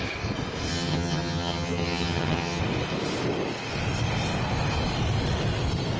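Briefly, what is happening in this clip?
Jet engines of a Boeing 737-300, CFM56-3 turbofans, running loudly and steadily, with a broad rushing noise whose higher tones shift slowly.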